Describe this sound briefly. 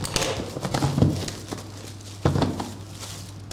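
Sealed cardboard trading-card boxes handled on a desk: a few short knocks and taps, with scratching and crinkling as the shrink-wrap on one box is cut open with a small blade. A faint steady hum runs underneath.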